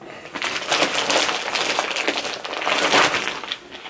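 Crinkling and rustling of baby sleepsuits and their multipack packaging being handled and unfolded, loudest about three seconds in.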